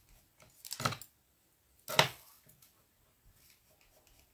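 Two short scuffs about a second apart, the second louder, from a cloth-covered fingertip dabbing colour onto foam flower petals on the craft mat.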